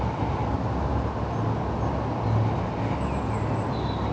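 Steady low outdoor rumble, with a few faint high bird chirps near the end.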